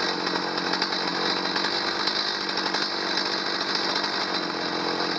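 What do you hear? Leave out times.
Stihl 029 chainsaw's two-stroke engine running steadily with its cover off, unchanging in pitch and level. It keeps running because its choke/stop lever has broken off, so it cannot be switched off.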